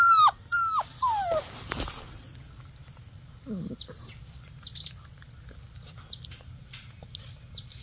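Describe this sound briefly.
Young puppies whining.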